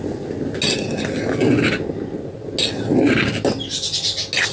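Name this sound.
spoon stirring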